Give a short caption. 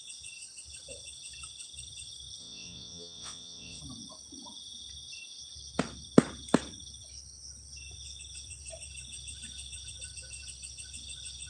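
Night insect chorus: crickets trilling steadily in fast high-pitched pulses.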